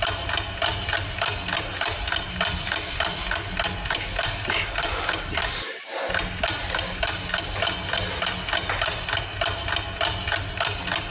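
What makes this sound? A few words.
clock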